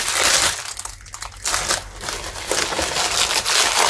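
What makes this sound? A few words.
plastic packaging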